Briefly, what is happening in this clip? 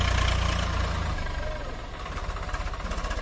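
Swaraj 744 FE tractor's three-cylinder diesel engine working hard under a heavy load as it tries to haul a stuck, overloaded sugarcane trolley free on a tow rope.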